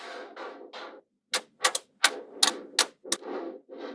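Small magnetic balls rattling and clicking against one another as a ring of them is squeezed and rolled flat into a slab. Stretches of dense rattling alternate with several sharp snaps as balls jump into place.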